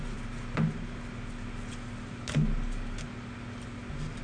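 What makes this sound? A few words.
card box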